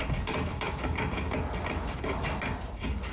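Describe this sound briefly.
A threaded handle being spun by hand into a Do-All Outdoors Full Cock clay-target trap: a quick run of small, irregular clicks and scrapes from the threads and the handling.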